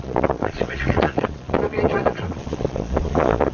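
Wind buffeting the microphone over the steady low drone of a tour boat under way, with indistinct voices mixed in.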